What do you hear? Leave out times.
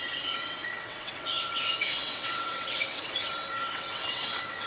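Birds chirping and calling among the reeds, many short chirps with a repeated high note, over steady outdoor background noise.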